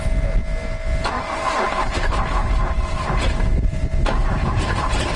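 A 1966 Volvo Amazon's B18 four-cylinder engine running unevenly just after starting, rocking hard on its mounts; the owners suspect a bad motor mount.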